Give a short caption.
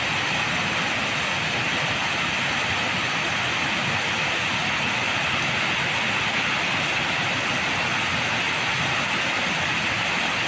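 Water pouring over the tiers of a stepped concrete weir, a steady rushing, splashing noise.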